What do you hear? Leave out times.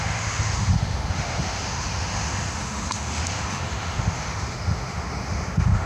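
Airbus A320-family twin-engine jet airliner at take-off thrust as it lifts off and climbs away, a steady rush of distant jet engine noise over a gusty low rumble.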